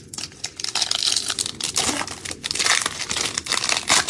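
Foil wrapper of an Upper Deck Series One hockey card pack crinkling and tearing as it is pulled from the box and ripped open by hand, a dense crackle of sharp rustles throughout.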